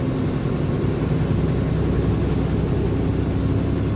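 Steady drone of a tractor-trailer's diesel engine and tyres on the road, heard inside the truck's cab while cruising on the highway.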